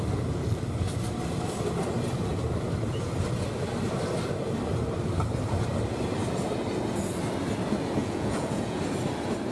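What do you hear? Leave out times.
Container wagons of a long freight train rolling past close by, a steady loud rumble of wheels on rail.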